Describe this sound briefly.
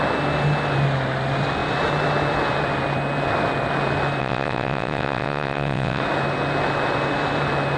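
Onboard sound of an RC model plane's electric motor and propeller running, a steady whine over rushing wind.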